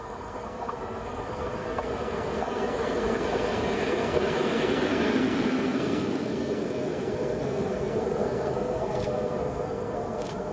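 PKP SM48 (TEM2) diesel-electric locomotive running light past, its engine and wheels on the rails. The sound grows louder to a peak about four and a half seconds in, then fades as it moves away.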